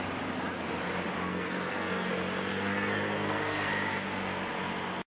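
A large truck's engine running steadily, a constant low hum with no revving. It starts suddenly and cuts off abruptly near the end.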